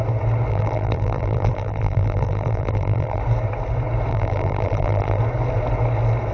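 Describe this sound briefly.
Steady low rumble of a bicycle rolling on a paved path, picked up through a handlebar-mounted GoPro: tyre and wind noise with scattered small clicks and rattles from bumps in the pavement.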